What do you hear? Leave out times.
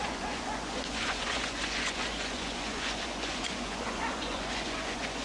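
Crumpled paper crinkling and rustling as it is handled, in a run of small irregular crackles, over a faint steady low hum.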